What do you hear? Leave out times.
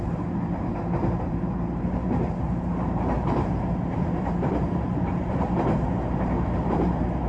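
A JR Kyushu KiHa 47-type diesel railcar running at speed, heard from inside the cabin. The diesel engine drones steadily while the wheels click over rail joints.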